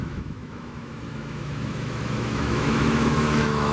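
Motorcycle engines running at the railway level crossing, growing louder as they come close.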